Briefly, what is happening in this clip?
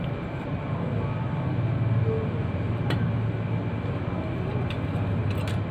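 Small metal clicks and a short scrape as a metal rod and small engine parts are handled at a motorcycle's cylinder head.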